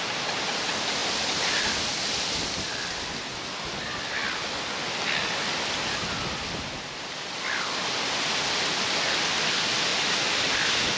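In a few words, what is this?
wind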